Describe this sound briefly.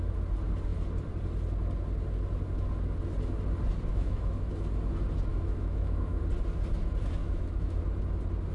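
Alexander Dennis Enviro400 diesel-electric hybrid double-decker bus heard from inside the lower deck while driving.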